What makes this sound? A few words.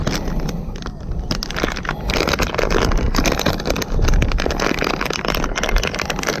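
plastic packet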